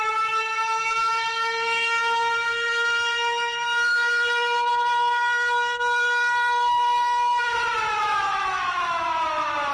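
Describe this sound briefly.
A siren giving one long wail.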